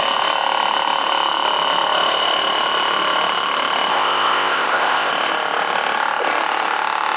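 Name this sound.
massage gun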